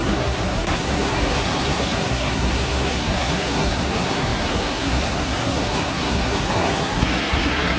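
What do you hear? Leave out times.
Waterfall pouring over rock into a pool: a loud, steady rush of falling water.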